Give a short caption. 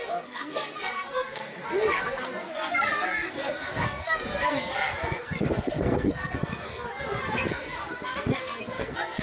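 A crowd of schoolchildren chattering and calling out all at once, many voices overlapping.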